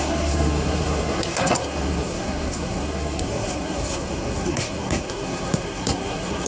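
Large kitchen knife cutting into a whole catfish and knocking against a bamboo cutting board: a handful of sharp knocks, one about one and a half seconds in and most in the last three seconds, over a low steady hum.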